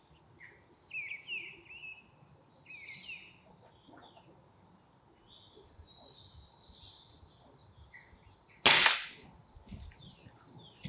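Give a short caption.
BSA GRT Lightning XL SE gas-ram air rifle being fired several times, each shot a sharp crack.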